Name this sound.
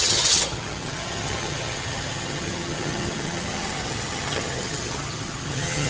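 car engine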